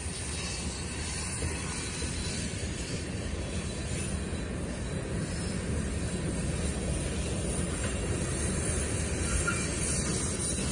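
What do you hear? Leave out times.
Conrail freight cars rolling steadily past, wheels rumbling on the rails with a lot of high-pitched wheel squealing.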